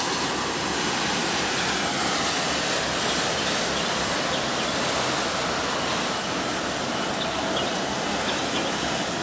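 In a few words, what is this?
wind and water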